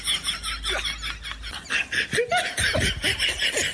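Laughter in quick repeated bursts, with a short pitched vocal sound about two and a half seconds in.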